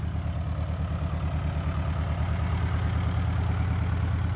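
1953 Ford Jubilee tractor's four-cylinder gasoline engine idling steadily, just started on a cold morning.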